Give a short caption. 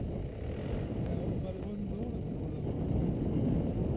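Nissan Navara D22 4WD's engine running, heard as a steady, muffled low rumble through the bonnet-mounted camera.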